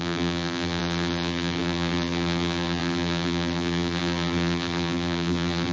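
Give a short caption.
Steady hum of a running motor, such as a kitchen machine or fan.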